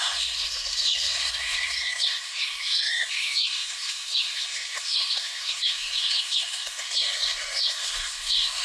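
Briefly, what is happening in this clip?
Free-range chickens: hens clucking and a rooster crowing, with small songbirds chirping throughout.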